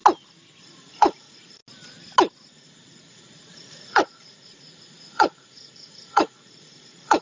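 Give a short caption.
Watercock (ayam-ayaman) call recording used as a hunting caller.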